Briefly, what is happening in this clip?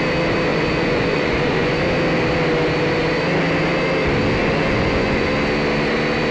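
Syma X5C quadcopter's small motors and propellers whining loudly and steadily, picked up by the drone's own onboard camera.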